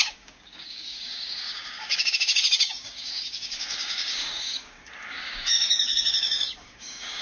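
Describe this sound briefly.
Hand-fed baby birds begging loudly for formula.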